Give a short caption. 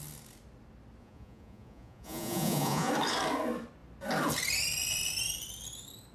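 Circuit-bent Sounds of Nature flashlight toy playing short, distorted, pitch-bent animal-sound clips in separate bursts with quiet gaps between them.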